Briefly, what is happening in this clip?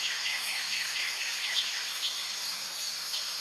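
Outdoor garden ambience: birds chirping.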